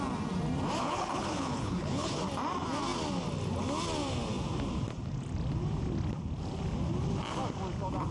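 A crowd of motorcycles idling together, with engines revved again and again, each rev rising and falling in pitch and overlapping the others.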